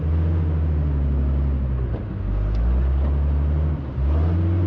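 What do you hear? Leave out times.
Diesel engine of a heavy logging machine working under changing load.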